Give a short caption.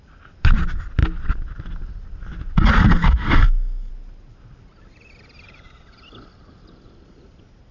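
Radio-controlled truck driving through snow.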